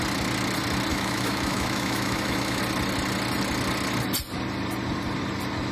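Semi-truck diesel engine idling steadily, with a low even hum. The sound dips briefly just under four and a half seconds in, then carries on as before.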